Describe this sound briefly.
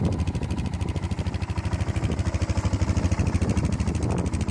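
Honda TRX700XX sport ATV's 686 cc single-cylinder four-stroke engine idling steadily, still cold just after a cold start.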